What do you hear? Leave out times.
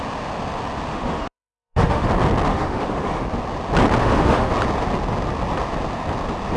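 Heavy ocean surf breaking below a cliff, a steady rushing roar mixed with wind on the microphone.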